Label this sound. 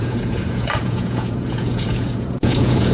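food handling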